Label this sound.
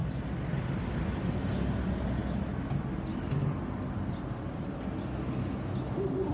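ratchet strap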